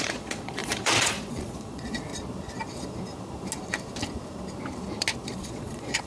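Handling noise from small rocker switches: a brief plastic-bag rustle about half a second in, then scattered sharp little clicks as the switches are pushed into the holes of an aluminium faceplate.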